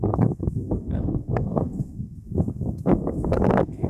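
Wood being chopped with a heavy rock instead of an axe: several sharp, irregular knocks of rock slamming into wood, loudest and closest together near the end.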